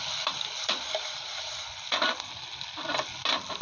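Climbing perch (ikan puyuh) frying in a shallow metal pan, sizzling steadily, with several short clicks and scrapes of the fish being stirred and turned in the pan.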